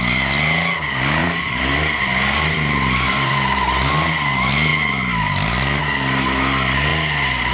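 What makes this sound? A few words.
motorcycle burnout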